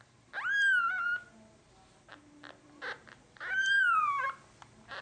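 A newborn Norwegian Forest Cat kitten, about five days old, gives two high-pitched mewing cries, each about a second long. The first rises and then holds its pitch; the second rises and then slides down. Faint clicks fall between the cries.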